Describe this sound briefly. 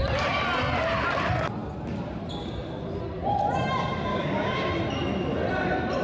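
Basketball game sounds in a large gym: a ball bouncing on the hardwood floor, with players and spectators calling out over one another.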